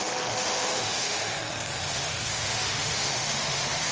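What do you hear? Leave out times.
Several demolition derby cars' engines revving hard at once as they push through the mud, their pitch rising and falling again and again over a constant engine din.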